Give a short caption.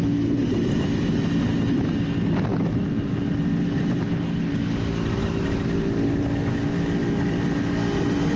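Aprilia sport bike's engine running hard at motorway speed, heard from the rider's seat as a steady drone under heavy wind rush.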